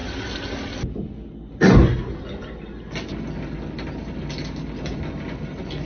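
Water running steadily from a tap into a sink, just after the valve was opened to refill plumbing that had been drained, with a short break about a second in.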